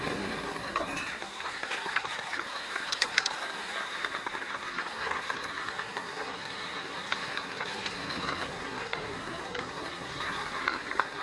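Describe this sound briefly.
Mountain bike rolling over a rough trail: steady tyre crunch with many small clicks and rattles from the bike.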